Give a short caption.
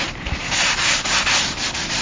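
Hand sanding sponge rubbed along the grain of a white-primed, black-glazed oak cabinet door in rapid strokes.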